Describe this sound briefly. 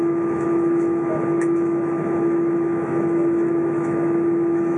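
Airbus A320 cabin noise while taxiing, heard from a window seat over the wing: the jet engines at idle and the air-conditioning make a steady hum, with a strong steady drone and a fainter higher whine over it.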